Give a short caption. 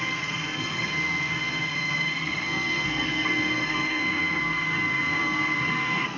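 TL1200 food paper wax coating machine running steadily, with a low mechanical rumble under several steady high whining tones from its rollers and drives.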